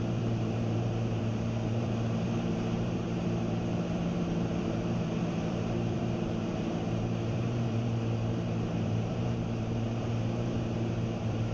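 Twin piston engines of a Cessna 310 droning steadily, heard from inside the cockpit. The pitch and level hold even throughout, with no power change.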